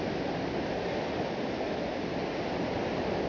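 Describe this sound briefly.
River rapids rushing steadily over and around boulders: a loud, even, unbroken sound of fast whitewater.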